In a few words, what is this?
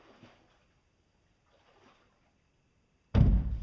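concrete block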